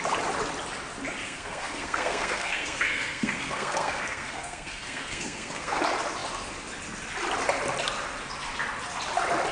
Neufchef, France - Walking in the underground mine
Walking into the underground mine. There's a very strong lack of oxygen in this interesting place. It's difficult for me. At the end of the recording, I'm walking in a ultra-thick layer of calcite.
Ranguevaux, France, October 2016